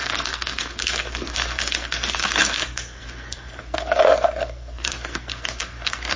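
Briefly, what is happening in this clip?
Fast crinkling and rustling of plastic handled close to the microphone, in dense crackly bursts.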